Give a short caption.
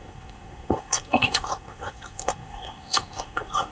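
A person chewing a mouthful of fermented-fish (pla daek) salad close to the microphone: many soft, wet mouth clicks and smacks.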